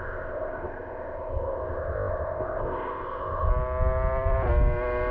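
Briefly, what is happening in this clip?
Aprilia V4 motorcycle engine approaching down the road under a long pull in one gear, its note climbing steadily and growing louder.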